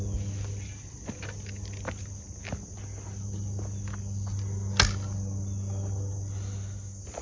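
Kioti compact tractor's diesel engine idling with a steady low hum, under a constant high insect drone. Footsteps on loose dirt and a few light knocks, with one sharp clack about five seconds in.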